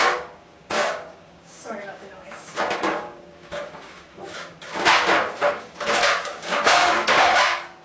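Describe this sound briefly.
A knife cutting a hole in a disposable aluminium foil roasting pan: an irregular run of loud, sharp crinkling and scraping bursts as the blade works through the thin foil.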